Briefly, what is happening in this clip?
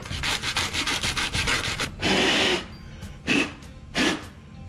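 Sandpaper rubbed by hand in quick back-and-forth strokes over the water-pump gasket surface of an outboard lower unit, cleaning off old gasket grime so the new seal seats well.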